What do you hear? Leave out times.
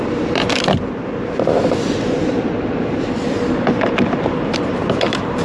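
Sharp plastic clicks and rattles as a hinged cover under the lower dashboard switches of a Kia EV6 is pulled open and handled.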